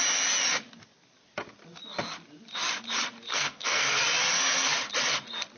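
Cordless drill-driver driving screws through an SNS binding housing into an aluminium roller ski, running in bursts: a burst of about a second at the start, a few short pulses, then a longer burst of about a second and a half past the middle.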